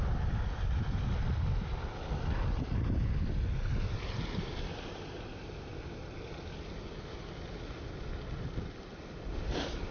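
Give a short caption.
Wind buffeting the microphone.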